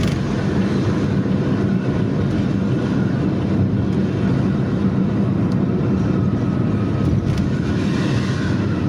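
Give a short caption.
Steady low rumble of driving, heard from inside a car close behind a diesel intercity bus: the bus's engine and exhaust together with the car's own road noise.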